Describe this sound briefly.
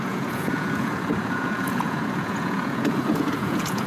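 Single scull being rowed: faint splashes of the oar blades and a few light knocks from the oars and oarlocks over a steady low hum. A faint high beep sounds in short bursts at intervals.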